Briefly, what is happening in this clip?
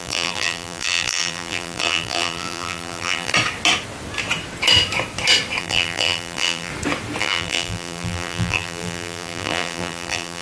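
Irregular clinks and knocks of a metal spoon against a glass mixing bowl, some briefly ringing, as sticky risen bread dough is scraped out into a metal baking tray.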